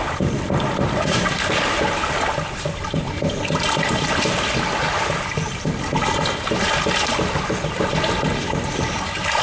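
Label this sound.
lake waves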